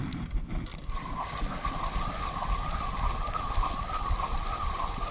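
Spinning reel being cranked to retrieve a feeder rig, its gears giving a steady whine that rises and falls with each turn of the handle, starting about a second in.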